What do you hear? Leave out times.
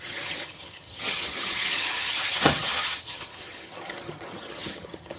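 A new Sprayground backpack being handled and turned over in the hands. Its material rustles and crinkles.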